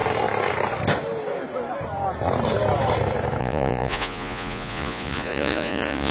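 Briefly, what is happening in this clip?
A rally car's engine revving up and down as the car comes along a gravel forest stage.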